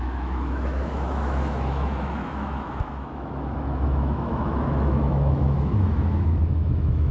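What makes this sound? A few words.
car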